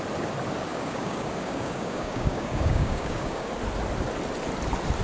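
Fast mountain river rushing steadily over a stony bed, a strong current running past a wading angler.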